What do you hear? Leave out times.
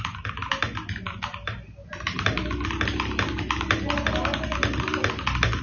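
Typing on a GK68X mechanical keyboard with lubed Gateron KS-3 Yellow linear switches on an aluminium plate in its stock case.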